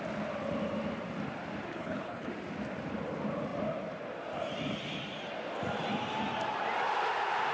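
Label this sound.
crowd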